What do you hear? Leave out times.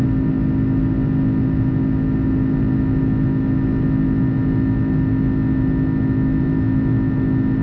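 Steady cabin drone of a jet airliner climbing after take-off, heard from a seat over the wing: the turbofan engines' constant hum with a strong low tone and a fainter high whine, over a rushing noise.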